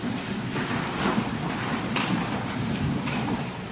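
Low room noise with faint rustling and shuffling movement, and one sharp click about two seconds in.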